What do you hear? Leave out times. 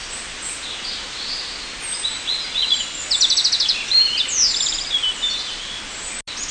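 Small birds chirping and calling over and over, in short high-pitched phrases, over steady outdoor background noise.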